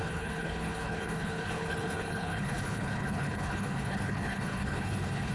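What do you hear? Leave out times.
3D food printer's stepper motors whining steadily as the print head traces a triangle.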